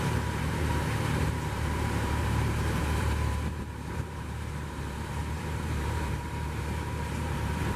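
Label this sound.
snowblower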